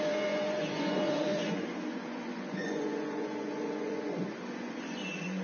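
A 1325 CNC router with a 5.5 kW spindle running a cut: a steady machine noise with several humming tones that step to new pitches every second or two as the axis motors change speed and direction.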